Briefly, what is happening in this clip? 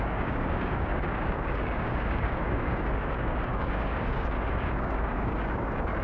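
Wind buffeting the microphone of a camera on a moving bicycle.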